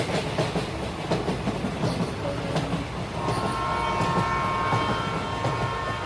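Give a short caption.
Toy trains running on a plastic track layout, their wheels clattering over the rail joints with a motor whir.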